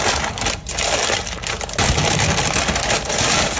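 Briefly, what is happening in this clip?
Parchment paper and aluminum foil being crumpled and folded around a raw pork cut: a dense, continuous crinkling and crackling.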